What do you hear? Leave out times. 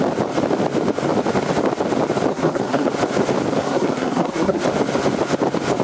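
Motorboat running at speed while towing a tube, with wind buffeting the microphone and water rushing in the wake.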